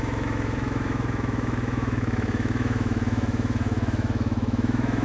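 Yamaha Grizzly ATV engine running at a steady low speed while riding a trail, heard close up from the rider's seat.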